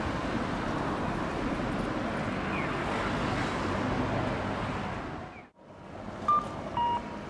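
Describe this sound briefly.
Road traffic passing at a city intersection, a steady hum of cars.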